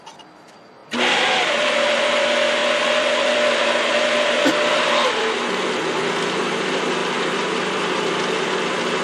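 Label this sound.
milling machine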